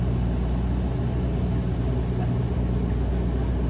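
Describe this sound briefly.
Cabin drone of a Bombardier Dash 8 Q300's Pratt & Whitney PW123 turboprop and propeller, heard from a seat beside the propeller. It is a steady, loud drone with a deep hum made of a few even low tones.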